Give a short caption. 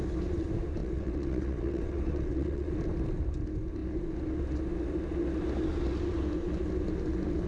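Sport bike engine running at a steady cruising speed: one constant drone over a heavy rumble, with rushing noise above it.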